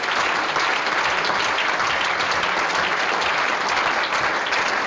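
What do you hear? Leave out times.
Large audience applauding steadily, a dense, even clapping of many hands.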